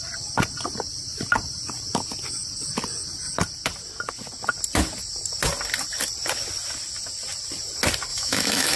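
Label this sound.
crickets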